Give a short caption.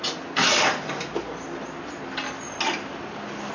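Clothes being taken from a closet: hangers clicking and fabric swishing.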